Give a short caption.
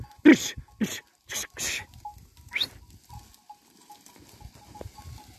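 Sheep grazing in tall, dry standing wheat.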